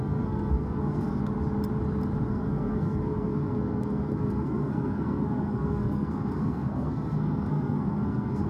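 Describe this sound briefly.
Cabin noise inside a Boeing 737 MAX 8 from a seat over the wing: its CFM LEAP-1B engines run at low taxi thrust with a steady hum while the jet rolls slowly.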